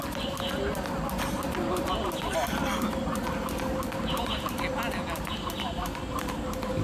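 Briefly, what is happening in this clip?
A skipping rope slapping on a paved path as feet land, a fast run of light clicks.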